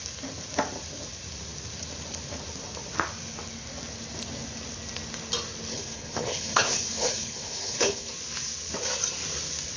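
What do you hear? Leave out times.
Yellow-green herb paste sizzling steadily in oil in an aluminium pot.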